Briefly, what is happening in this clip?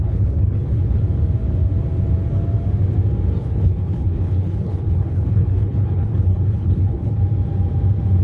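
Embraer 190 airliner's twin GE CF34 turbofans at full takeoff power, heard inside the cabin as a loud, steady low rumble through the takeoff run and lift-off.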